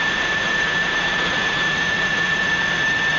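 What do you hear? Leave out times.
Homemade turbine jet engine running at steady high power: a very loud rushing noise with a steady high-pitched whine.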